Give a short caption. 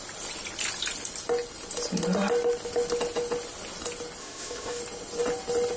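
Cooked eggplant cubes tipped from a pot into a large stone-coated frying pan: soft wet pattering and sliding of the pieces, with a few light knocks of the pot against the pan.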